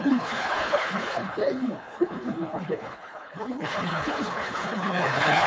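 Laughter mixed with men's excited, talking voices; the laughter grows fuller from about two-thirds of the way in.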